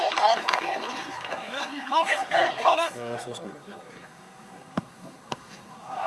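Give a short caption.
Voices calling out.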